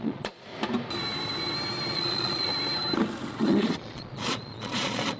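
Cordless drill spinning a 4-inch bimetal hole saw into the truck's fender: a steady high motor whine for about two seconds, then short stop-start bursts as the saw bites.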